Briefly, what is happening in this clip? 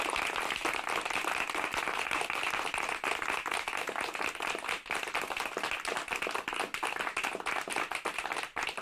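A medium-sized group applauding loudly.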